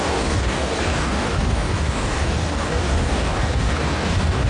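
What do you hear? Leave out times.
Steady, even hiss of noise with no clear source, broken by a few faint ticks.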